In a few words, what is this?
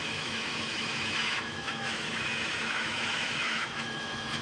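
laser cutter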